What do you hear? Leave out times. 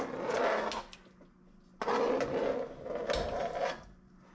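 Metal tongs scraping chopped sausage pieces off a cutting board into a pot of tomato sauce, in about five separate scrapes with clicks and clatters between them.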